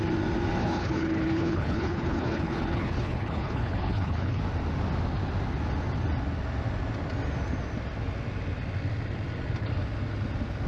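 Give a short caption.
BMW GS motorcycle riding along, its engine running under steady wind and road noise.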